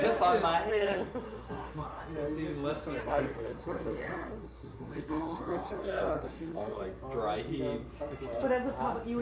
neoscenes: dinner with B&A